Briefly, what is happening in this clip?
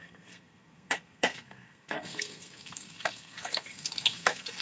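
Sliced red chilli, shallots and garlic scraped from a plate into hot oil in a wok. A few spoon clinks first.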